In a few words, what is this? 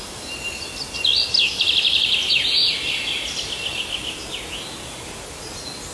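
bird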